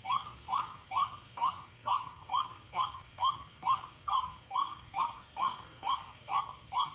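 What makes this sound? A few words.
waterhen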